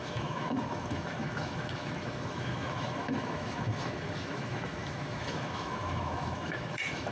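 Vegetables simmering in liquid in a pot, a steady low bubbling hiss, while a wooden spatula stirs them with a few light knocks against the pot, the sharpest about six and a half seconds in.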